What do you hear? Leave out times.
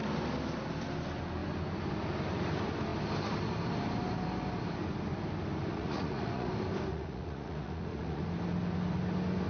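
Scania N230UD double-decker bus heard from inside its upper deck while driving: a steady engine and road rumble whose engine tone rises and falls, with a few short rattles from the bodywork.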